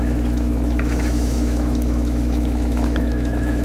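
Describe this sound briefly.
Steady electric hum with water bubbling and trickling: air pumps aerating hydroponic buckets, with a few faint ticks.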